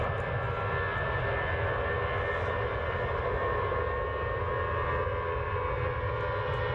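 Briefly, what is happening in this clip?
Airbus A320 taking off, its jet engines at takeoff power.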